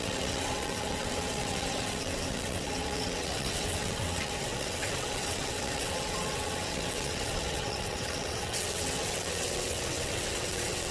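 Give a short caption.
A motor engine running steadily, a loud even noise with a low rumble that cuts in and out abruptly.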